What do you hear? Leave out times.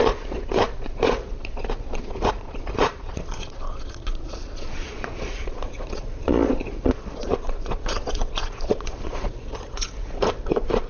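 A person eating close to the microphone: biting into skinless longganisa and other breakfast food and chewing, with many crisp crunches and mouth clicks.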